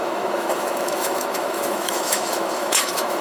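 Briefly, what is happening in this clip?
Scattered small clicks and ticks over a steady low background noise.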